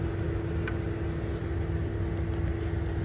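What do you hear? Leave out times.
Paper wrapping crinkling and rustling in short bursts as a parcel is unwrapped and a box opened, over a steady low hum with one constant tone.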